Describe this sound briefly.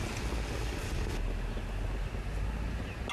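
Food sizzling in a metal pot on a wood stove.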